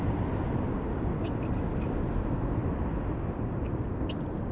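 Steady low rumble of outdoor noise on the camera microphone, with a few light clicks from the hook and handline as a caught fish is unhooked.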